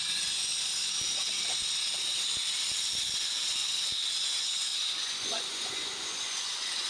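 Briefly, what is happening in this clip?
Handheld angle grinder with a stone-cutting blade running through a marble slab.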